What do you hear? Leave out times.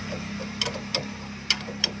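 Steel bolts clicking and clinking against each other and against the rusty steel brake drum as they are handled and threaded by hand into its puller holes.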